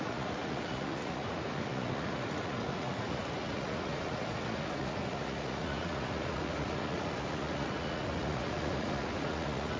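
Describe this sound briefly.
Valmet-built articulated trams running past on street track.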